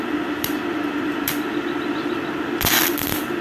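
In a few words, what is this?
arc welder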